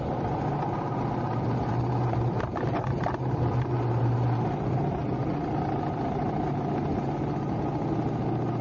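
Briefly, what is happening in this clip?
Motorcycle engine running at a steady low speed as the bike climbs a rough, broken concrete track.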